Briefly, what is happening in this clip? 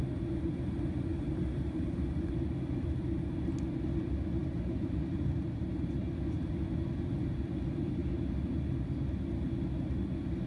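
Steady low rumble of a Boeing 767-300ER's engines heard inside the passenger cabin, holding even without rising or falling.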